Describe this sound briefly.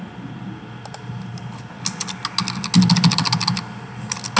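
Typing on a computer keyboard: three short runs of light key clicks.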